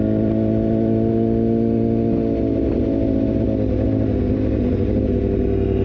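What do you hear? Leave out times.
2018 BMW S1000R's inline-four engine through a full Akrapovic exhaust, heard while riding.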